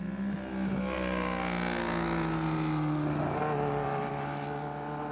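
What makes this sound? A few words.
motorcycle engine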